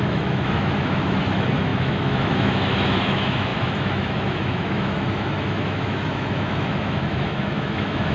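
Bus engine running steadily at highway speed, with road and wind noise heard from inside the bus cabin.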